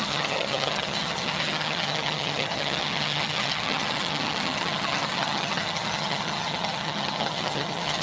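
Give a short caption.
Miniature steam locomotive on the run, giving a steady hiss and rush of steam exhaust mixed with the running noise of the train on the track.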